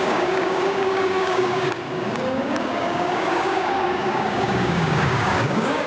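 Racing sidecar engines running at low speed, several at once, with their pitch rising and falling as the throttles are worked. Near the end one outfit's engine swoops down and back up as it passes close by.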